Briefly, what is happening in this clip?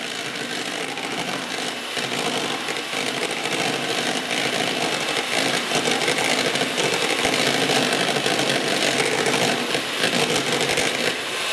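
A 1980s Gorenje MGA electric hand mixer (type M202, 130 W) running, its twin beaters whisking cream in a plastic bowl as the cream thickens.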